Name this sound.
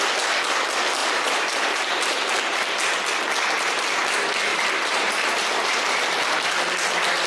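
applause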